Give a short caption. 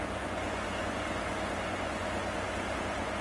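DE10 diesel-hydraulic locomotive's V12 diesel engine idling steadily.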